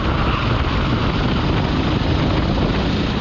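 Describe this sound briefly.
Rental racing kart engine heard from onboard, running hard and steadily at racing speed through a lap. A few short tyre squeals rise over it as the kart slides through corners.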